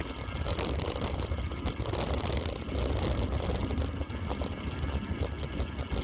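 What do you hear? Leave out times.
Vehicle engine running steadily while riding a bumpy dirt track, with a heavy rumble of wind and jolts on the microphone and occasional knocks.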